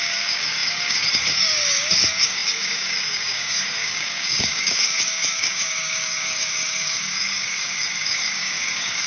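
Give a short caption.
Handheld angle grinder running steadily as its abrasive disc grinds across a large steel truck gear: a constant motor whine over the hiss of the disc biting the metal.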